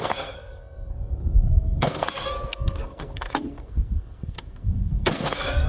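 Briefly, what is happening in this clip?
Bear Creek Arsenal BC-15 AR-15 rifle firing many shots at an uneven pace.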